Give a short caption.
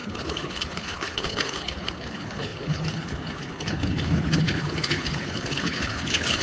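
A Roundhouse 0-6-0 battery-electric 16mm-scale model locomotive runs its train of wagons round the track, heard from a wagon riding in the train. The wheels rumble and click on the rails along with the motor, whose speed controller comes from a radio-control car and is noisy.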